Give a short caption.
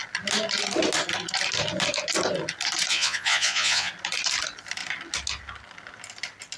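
Marbles rolling and clattering down a plastic building-block marble run, a dense run of rapid clicks.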